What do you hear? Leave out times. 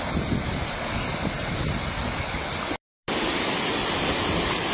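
Torrent of muddy flash-flood water rushing steadily, a dense roar with no break.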